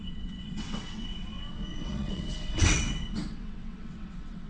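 DT1 metro car standing at a station, its equipment humming low and steady under a high steady tone. The car's sliding doors close, shutting with a loud thump about three seconds in, followed by a smaller knock, and the tone stops.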